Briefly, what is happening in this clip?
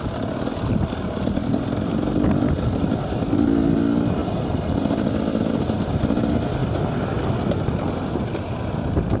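Enduro dirt bike engine running under load, its revs rising and falling with throttle and gear changes.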